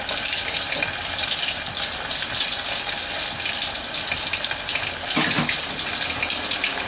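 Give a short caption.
Bone-in beef short ribs deep-frying in hot oil: a steady, dense sizzle full of fine crackling.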